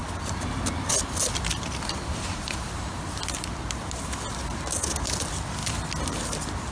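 Serrated knife scraping and cutting the dirty base of a porcini stem, a run of small irregular clicks and crackles over a steady low rumble.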